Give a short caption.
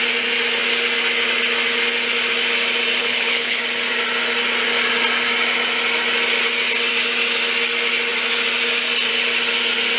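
Metal lathe running steadily with its motor hum while a strip of sandpaper held around a spinning wooden dowel hisses against it, sanding the dowel down to size.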